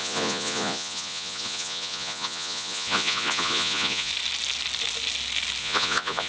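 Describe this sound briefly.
Food frying in a long-handled pan set on campfire coals. Handling noises and a few knocks come first.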